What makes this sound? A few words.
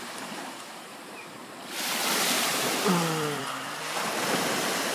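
waves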